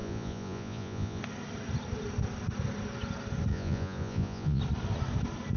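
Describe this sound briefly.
Steady insect buzzing with a high, even tone. Over it come irregular low thumps and rustles from a caught tilapia being handled close to the microphone while the hook is taken out.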